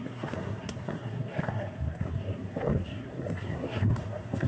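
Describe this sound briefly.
Footsteps on an asphalt path at a walking pace, with people talking faintly nearby.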